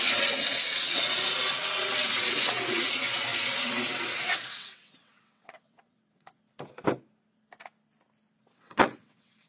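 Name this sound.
circular saw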